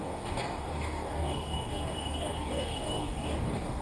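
Steady race-track ambience of radio-controlled short-course trucks running on a dirt off-road track, with people talking in the background. A faint high thin whine comes in about one and a half seconds in and lasts about two seconds.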